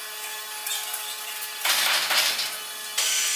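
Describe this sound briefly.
Several short, harsh scraping noises over a steady hum.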